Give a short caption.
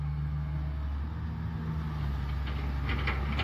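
Caterpillar 320B hydraulic excavator's diesel engine running steadily under digging load, its note shifting slightly as the hydraulics work. Now and then there are short clanks from the bucket and boom linkage.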